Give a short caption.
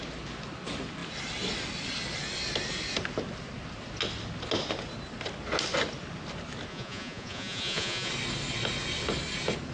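Kaiweets ES20 cordless electric screwdriver whirring in two short runs as it backs out small screws, among many sharp clicks and taps of the tool and small metal parts being handled.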